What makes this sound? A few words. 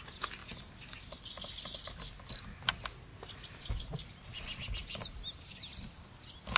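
insects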